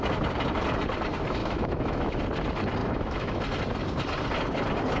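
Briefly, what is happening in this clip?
GCI wooden roller coaster train hauled up the chain lift hill: a steady mechanical rumble of the lift chain, with rapid clicking, typical of the anti-rollback dogs on the lift.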